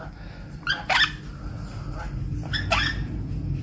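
Young lutino monk parakeet giving short squawking calls, two quick pairs: one about a second in and another near the end.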